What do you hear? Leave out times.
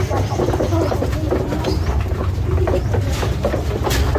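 Backyard poultry flock, chickens among them, giving many short, overlapping calls, over a low steady hum.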